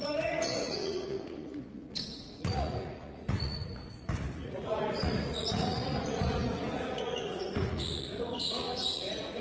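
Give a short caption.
Basketball bouncing and dribbling on a gym floor during play, a run of dull thumps that echo in a large hall, with indistinct voices from players and spectators.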